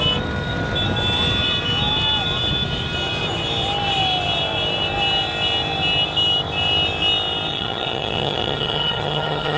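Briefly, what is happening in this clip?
A pack of motorcycles running together, with voices and long, steady high-pitched tones over the engine noise.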